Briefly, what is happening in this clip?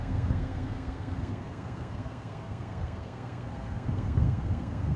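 Emergency vehicles idling at the roadside.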